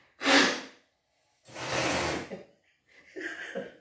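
A man blowing his nose hard into a paper tissue twice: a short blast, then a longer one.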